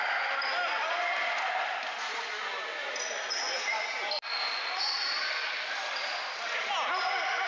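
Basketball game in a gym: a ball bouncing on the court and several short, high sneaker squeaks on the floor, over continuous echoing chatter from players and spectators in the hall. A brief break in the audio about halfway through.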